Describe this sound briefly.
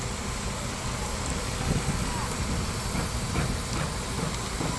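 Concrete transit mixer truck running steadily, its drum turning as it discharges concrete down the chute.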